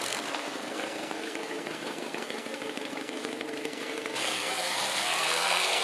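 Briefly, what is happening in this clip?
Engines of historic racing cars, small single-seat formula cars and a vintage open sports car, revving and pulling away at close range.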